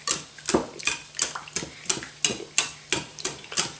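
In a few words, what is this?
whisk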